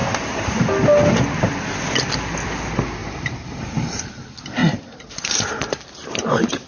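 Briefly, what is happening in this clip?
Irregular clattering, knocks and rustling from someone moving hurriedly past a plastic crate and over dry leaves, with the camera being handled.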